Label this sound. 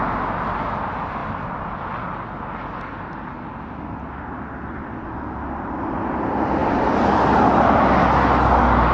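vehicle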